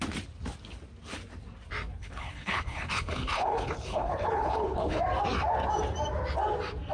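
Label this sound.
dog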